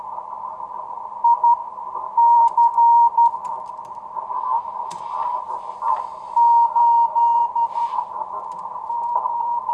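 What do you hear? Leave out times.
Morse code (CW) coming from an amateur radio receiver: a keyed tone of about 900 Hz in runs of dots and dashes over steady hiss that is narrowed by an audio filter, with a few short static crackles.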